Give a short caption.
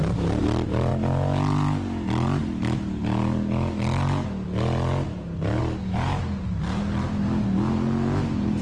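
Racing quad (ATV) engines revving hard, the pitch rising and falling over and over as the riders work the throttle on the dirt trail.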